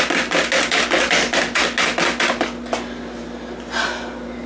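A whisk beaten fast by hand in a plastic mixing bowl of macaron mixture, clicking against the bowl about five strokes a second, then stopping about three seconds in.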